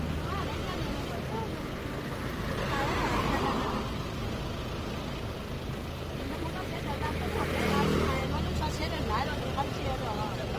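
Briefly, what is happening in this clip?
Vehicle engine idling steadily.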